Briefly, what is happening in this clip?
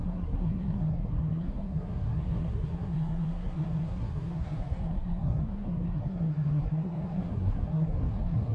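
Tow truck's engine and road noise heard from inside the cab while driving.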